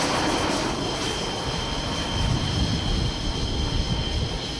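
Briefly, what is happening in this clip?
Chengdu J-20 stealth fighter's jet engines running at taxi power: a steady high whine over an uneven low rumble.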